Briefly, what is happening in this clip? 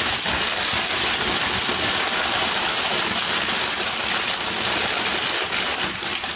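Clear plastic bag crinkling as hands rustle and press it around a cat lying inside.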